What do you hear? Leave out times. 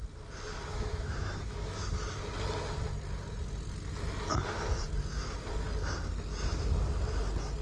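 Dirt jump bike rolling over a pump track, a steady rumble of tyre noise.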